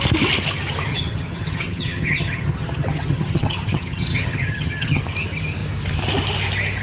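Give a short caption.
Outdoor pond-side ambience: birds chirping, with a run of quickly repeated high chirps early on, scattered sharp clicks and knocks, and faint voices.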